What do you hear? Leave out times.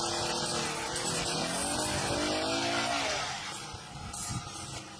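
Two-stroke brush cutter engine revving, its pitch rising and falling.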